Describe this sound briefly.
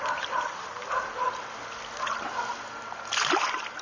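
Hooked carp thrashing in shallow water at the bank, splashing irregularly.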